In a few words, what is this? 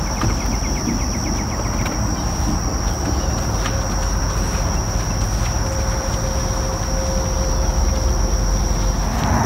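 cricket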